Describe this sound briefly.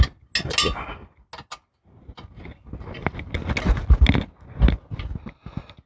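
Small metal clicks, clinks and scrapes of a hex key and bolts as a Tektro mechanical disc brake caliper is unbolted and handled.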